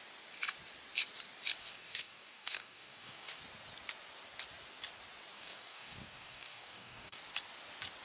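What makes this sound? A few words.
knife cutting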